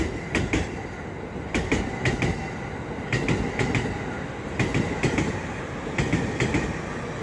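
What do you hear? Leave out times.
E231/E233-series electric commuter train pulling away from a station platform: its inverter-driven traction motors whine in gliding tones as it accelerates. The wheels click over the rail joints, the beats coming faster as the train gathers speed.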